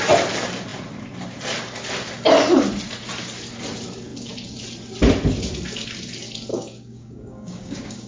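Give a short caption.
Water running from a kitchen tap into the sink, as hands are washed after handling a Carolina Reaper chip, broken by several short loud sounds.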